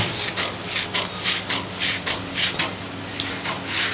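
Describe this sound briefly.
Large tailor's shears cutting through kraft pattern paper in a quick series of crisp snips.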